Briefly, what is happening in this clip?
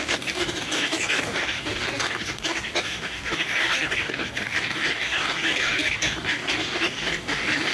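A large flock of mallards quacking and chattering, many short calls overlapping without a break.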